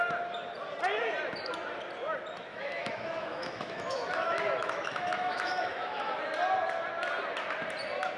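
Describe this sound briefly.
A basketball being dribbled on a hardwood gym floor, with repeated bounces under the chatter and shouts of a crowd of spectators and players.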